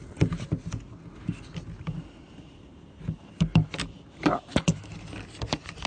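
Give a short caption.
Irregular clicks, knocks and scrapes of a keyless-entry RV door lock being handled and worked into the door by hand.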